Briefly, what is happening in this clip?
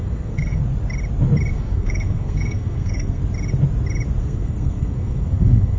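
Wind buffeting the microphone in an uneven low rumble.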